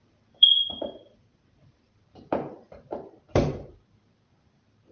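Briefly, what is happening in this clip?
Screwdriver working at the screw of an old electrical wall box: a series of short scraping and knocking strokes.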